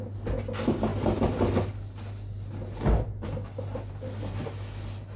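Cardboard boxes scraping and rustling as a boxed telescope is worked out of its cardboard shipping carton, then a single sharp thump about three seconds in as the box is set down.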